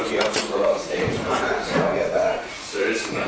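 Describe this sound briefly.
Indistinct voices talking in the background.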